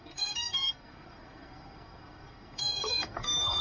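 Brushless drone motors sounding the 4-in-1 ESC's power-up tones: a quick run of rising beeps about half a second in, then a lower and a higher beep near the end, the ESC signalling that it has power and is ready.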